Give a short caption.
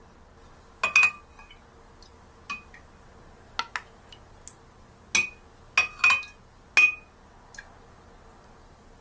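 A metal ladle stirring in a glass jar of plum syrup and knocking against the glass.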